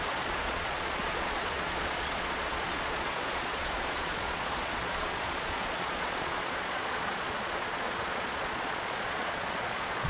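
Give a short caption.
Steady, even rushing forest ambience, a stream-like hiss with no distinct events in it.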